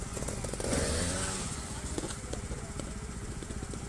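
Trials motorcycle engine running at idle, with a brief rise and fall in revs about a second in.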